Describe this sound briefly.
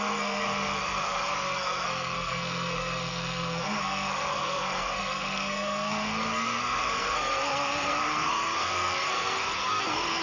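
Motorcycle engine heard from onboard at track speed, its pitch falling off into corners and climbing again under acceleration several times, over a steady rush of wind noise.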